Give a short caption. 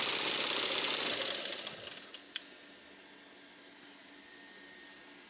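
A Vigorelli electric sewing machine with an all-iron mechanism sewing a zigzag stitch.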